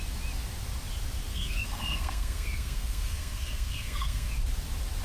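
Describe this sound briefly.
Birds chirping: many short, high calls scattered throughout, over a steady low rumble.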